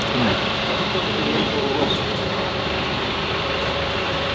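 Street traffic noise dominated by a double-decker bus running close by: a steady engine hum over the road noise.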